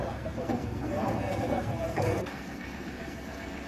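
Indistinct voices of people talking in a street, with one sharp knock a little over two seconds in. After that the voices stop and a steady low street hum remains.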